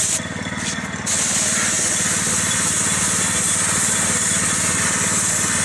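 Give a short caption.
Gravity-feed paint spray gun hissing as it lays a colour coat on a car door. The hiss cuts out briefly several times, over a steady low hum.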